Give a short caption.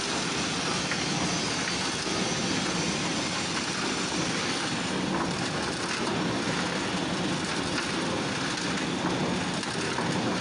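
Reversible concrete drum mixer running, its drum turning to discharge concrete, with a steady grinding rattle of the mix tumbling in the drum and spilling out.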